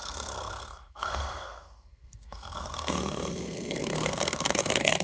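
A person snoring: two rasping breaths, then a longer buzzing, rattling snore that grows louder over the last three seconds.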